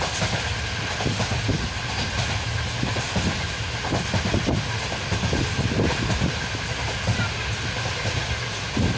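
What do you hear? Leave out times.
Moving passenger train heard from the carriage: a steady rumble of the running train with irregular clacks of the wheels over the rail joints.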